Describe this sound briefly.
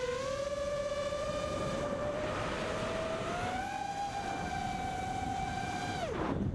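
FPV quadcopter's electric motors and propellers whining, the pitch rising and falling with the throttle.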